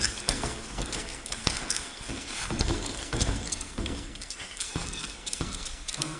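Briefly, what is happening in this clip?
Whiteboard duster rubbing and wiping across a whiteboard, an irregular run of scrubbing strokes with soft knocks and taps as the writing is erased.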